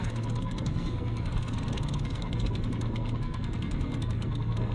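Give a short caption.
Small outboard motor running steadily at idle, with fine fast clicking from the conventional trolling reel as a hooked fish is played.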